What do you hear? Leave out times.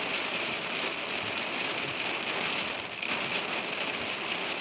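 Torrential thunderstorm downpour, a storm-whipped cloudburst: heavy rain falling steadily, dense with the patter of individual drops striking.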